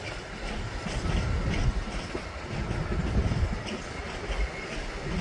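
Train passing close by: a steady rolling rumble of wheels on rails, with many short clicks of wheels running over rail joints.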